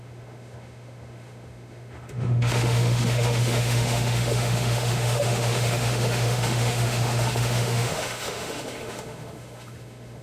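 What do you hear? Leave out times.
Praxis Twin Tub semi-automatic washer's wash tub agitating water on the delicate setting.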